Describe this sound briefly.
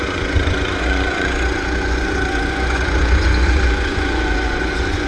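Go-kart engine running under racing throttle, its pitch rising and falling, over a heavy low rumble.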